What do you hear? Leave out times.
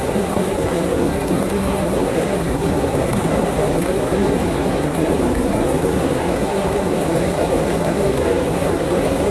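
Aircraft engine running steadily, heard from on board: a constant loud hum with a few steady low tones that do not change.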